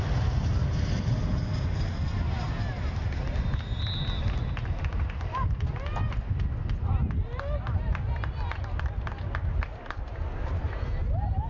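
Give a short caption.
Outdoor football game sound: wind rumbling on the microphone under distant shouting and talk from players and onlookers.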